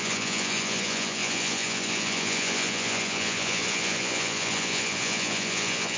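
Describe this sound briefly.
Open motorized rail inspection car running along the track: a steady engine drone mixed with wheel-on-rail rumble and a steady high whine.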